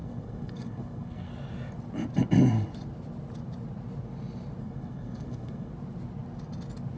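Scissors cutting fabric: a few faint scattered snips, with a brief louder handling sound about two seconds in.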